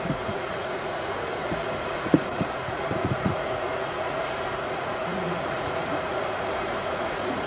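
Steady even whooshing hiss with a faint hum running through it, and a few soft knocks around one and a half to three seconds in.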